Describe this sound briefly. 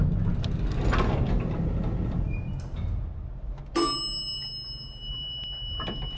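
Elevator sounds.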